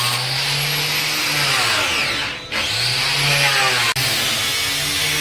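Handheld electric power tool whining, winding down almost to a stop about two seconds in and then spinning back up to speed.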